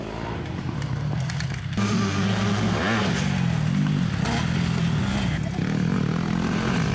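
Several motocross dirt bikes running, their engines revving up and down as they take a jump and a corner. The sound gets louder about two seconds in.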